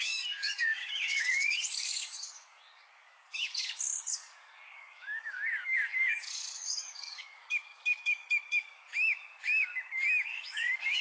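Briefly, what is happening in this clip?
Songbirds singing and chirping: many short rising and falling calls from several birds overlapping, with brief lulls.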